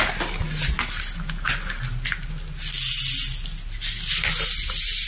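Small plastic diamond-painting drill containers being handled: a few light clicks and soft rustling.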